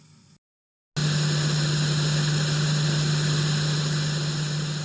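A steady low electrical hum under a bed of hiss, starting suddenly about a second in and slowly fading toward the end.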